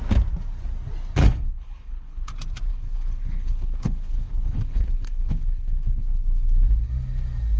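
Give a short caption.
2016 Ford Focus ST's turbocharged four-cylinder engine, heard from inside the cabin, running as the car moves off. The engine is freshly fitted with a Torque Solutions motor mount.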